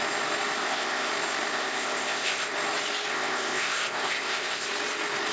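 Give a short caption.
Shop vacuum running steadily, its nozzle drawn along the routed cut lines of a masonite sheet, sucking up the dust and chips left by the CNC router.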